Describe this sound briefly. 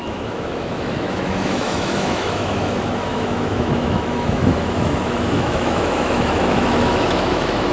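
Busy city street traffic: buses, trucks, cars and scooters running past in a steady wash of road noise.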